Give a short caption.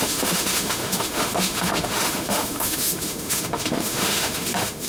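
Rustling plastic wrap and crumpled packing paper, with clinks and knocks of stainless steel long-tube exhaust headers being unpacked from their box.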